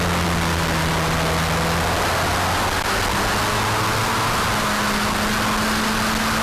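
Brushless electric motor and propeller of an E-flite Commander RC sport plane on a 4S battery, heard from on board with heavy wind rush over the microphone. The motor tone is steady, shifting to a new pitch about two and a half seconds in and holding there.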